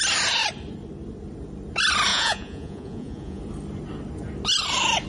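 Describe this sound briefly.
Young Alexandrine parakeet calling again and again.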